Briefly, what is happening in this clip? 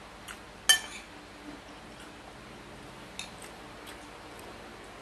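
A metal spoon clinking and scraping against a plate while scooping fried rice, a few separate clicks.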